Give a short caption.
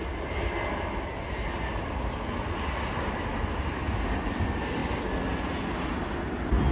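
Jet airliners landing close by: a heavy engine rumble with high turbine whines that slide down in pitch as each plane passes.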